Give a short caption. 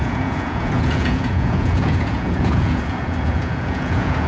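Inside a moving Go-Ahead London single-deck bus (Metrobus WS121): its engine runs with a steady low hum and rumble, over a faint high whine.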